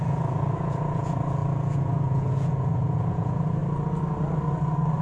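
Belarus 510 tractor's diesel engine idling steadily.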